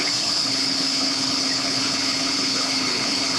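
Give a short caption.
Vacuum hold-down table running steadily while the CNC router's motors move the laser head through a cut.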